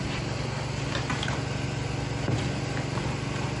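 A cardboard box being opened and a framing nailer lifted out of it: a few short rustles and clicks, and one sharp knock about two and a half seconds in. A steady low mechanical hum runs underneath.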